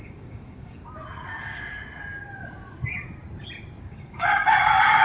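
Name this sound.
rooster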